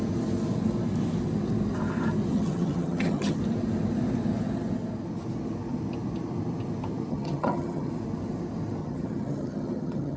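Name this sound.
pulley fitting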